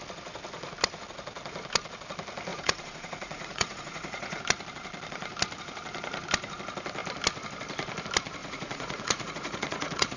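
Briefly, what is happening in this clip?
Model open-crank four-stroke hit-and-miss petrol engine running.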